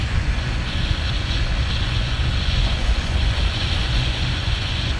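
Steady wind rush on a helmet-mounted microphone with engine and road noise underneath, from a sport motorcycle cruising at highway speed.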